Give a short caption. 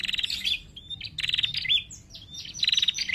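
Caged female prenjak calling in phrases of rapid, sharp, high chirps, with short pauses between phrases; this is the female call used as a lure to draw other prenjak.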